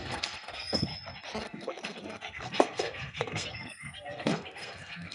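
A pug dog breathing heavily and making small noises while on a leash, with a couple of sharp knocks, the first just after the start and the second about two and a half seconds in.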